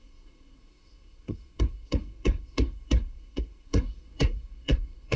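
Hammer blows driving a steel wedge into the ash haft of a rounding hammer head: sharp metallic strikes at about three a second, starting about a second in.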